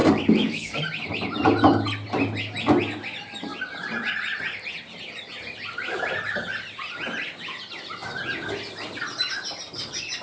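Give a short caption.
Young Appenzeller Spitzhauben chickens calling continuously: many overlapping high peeps and squawks mixed with lower clucks, noisy while they are caught by hand and put into a carrier box.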